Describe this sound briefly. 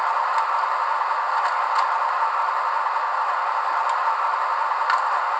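Zimo sound decoder in a model M 262.1 diesel railcar, playing its recorded railcar sound through the model's small speaker.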